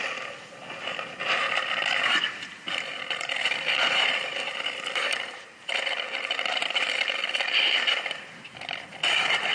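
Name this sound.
frisbee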